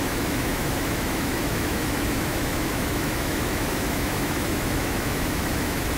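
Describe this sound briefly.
Loud steady hiss with a low steady drone underneath: the audio channel of an analog 5.8 GHz FPV video downlink from an aircraft in flight, motor and wind noise mixed with radio-link static.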